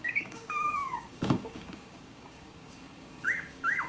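Three-week-old Cavalier King Charles Spaniel puppies whimpering. There is a short high squeak, then a falling whine, a single sharp tap about halfway, and a quick run of short squeaks near the end.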